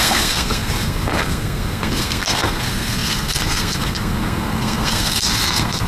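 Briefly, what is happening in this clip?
White cotton kitchen towels handled close up: unfolded, rubbed between the fingers and flapped, giving repeated soft swishing and rustling of fabric with a few sharp snaps.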